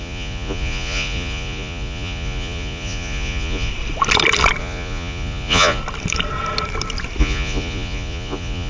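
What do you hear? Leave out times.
Sea water sloshing and splashing around a camera moving in and out of the water at the surface, with several loud splashes.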